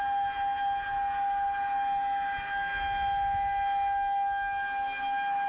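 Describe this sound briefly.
Federal Signal 2001-130 rotating outdoor warning siren sounding its steady alert tone at one unchanging pitch, loudness gently swelling and fading as the horn turns.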